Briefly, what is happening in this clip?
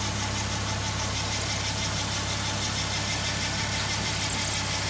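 Farm tractor engine running steadily, together with the steady whir of the harvest machinery working the straw beside it. The sound is loud and unbroken, a low hum with a high whine over it.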